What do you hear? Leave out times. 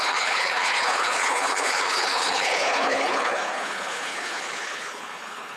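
Vintage buses' engines driving past one after another.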